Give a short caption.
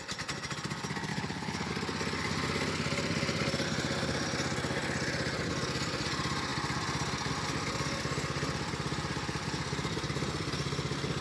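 Small 7 hp Princess Auto single-cylinder four-stroke engine in a snowmobile, pull-started on its recoil rope: it catches at once and runs steadily, its speed easing up and down a little.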